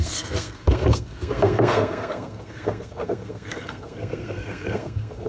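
Wooden craft stick stirring and scraping a clumping mix of baby powder and hand lotion against a small glass bowl, in irregular strokes that are stronger in the first few seconds and softer later.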